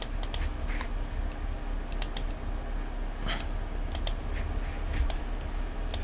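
Computer keyboard keys and mouse buttons clicking at irregular intervals over a low steady hum.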